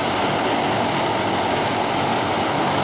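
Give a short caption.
Aircraft engines running steadily close by: a constant loud rush with a steady high-pitched whine over it, not rising or falling.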